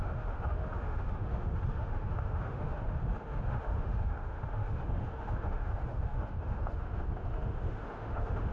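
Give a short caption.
Wind buffeting the microphone of a camera on a moving bicycle: a steady, gusty rumble.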